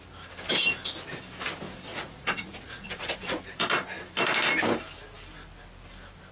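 Handling noises at a workbench: scattered light knocks and clatters, with a short louder scraping clatter about four and a half seconds in.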